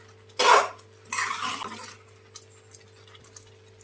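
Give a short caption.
Steel spoon stirring and scraping thick pav bhaji bhaji in a metal pan: irregular scrapes and knocks of metal on the pan, some in quick clusters, over a faint steady hum.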